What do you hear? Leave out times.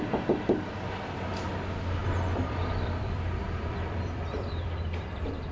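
An engine runs steadily throughout.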